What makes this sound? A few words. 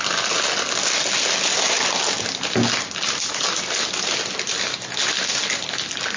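plastic packaging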